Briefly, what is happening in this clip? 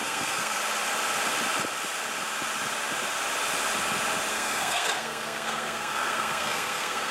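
Diesel machinery of a railroad tie work train running steadily, with a constant high whine.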